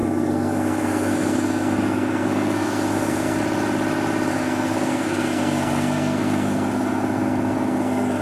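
Small farm tractor's engine running steadily at an even speed as it wades through floodwater.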